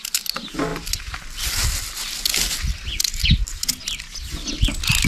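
Raw carrots being sliced with a knife by hand: a scattered string of short crisp snaps and clicks, with a rustle of plastic and a low rumble underneath.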